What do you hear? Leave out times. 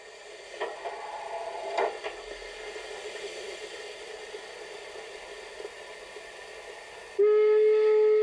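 Sound module of a Kiss model of an HSB class 99.23 steam locomotive playing its sampled steam sounds through the loco's speaker. First comes a steady hiss of steam that grows slowly louder.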